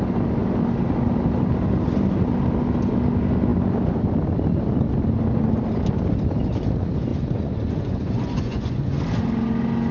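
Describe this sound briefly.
1972 Ford Bronco's engine running at a fairly steady pitch under load, easing off briefly a couple of times. It sits over a constant din of tyre and wind noise, with occasional knocks from the rough off-road course.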